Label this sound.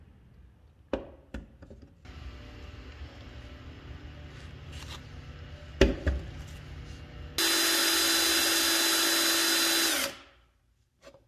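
cordless drill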